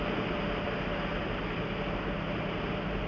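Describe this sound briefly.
Yamaha MT-07's parallel-twin engine breathing through an aftermarket Jeskap GP Carbon exhaust, running steadily at cruising speed in sixth gear.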